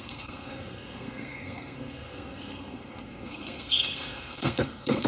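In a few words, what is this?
workbench handling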